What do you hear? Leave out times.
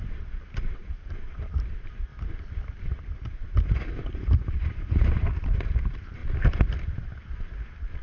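Low rumble and soft handling knocks from a handheld action camera carried at a walk, with a few sharper clicks.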